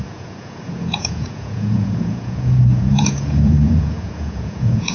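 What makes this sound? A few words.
computer mouse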